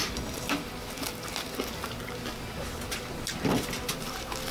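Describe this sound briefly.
Eating at a table: chewing, with scattered short clicks and taps of food and fingers against a plate.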